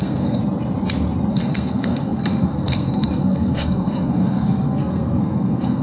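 Scattered light clicks and ticks from handling a USB-C charging cable and the plastic body of a pen-style rechargeable soldering iron as the plug is worked in its charging port, over a steady low hum.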